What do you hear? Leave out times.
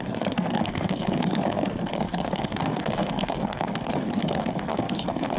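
Wheels of a rolling suitcase dragged over a dirt and gravel track.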